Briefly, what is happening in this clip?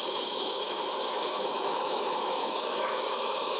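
Handheld gas kitchen torch lit and running with a steady hiss as it sears the scaled skin of a fish fillet.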